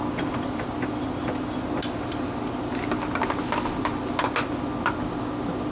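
Scattered light clicks and taps of kitchen tongs and dishware as food is set onto a plate, bunched in the middle and latter part, over a steady low hum.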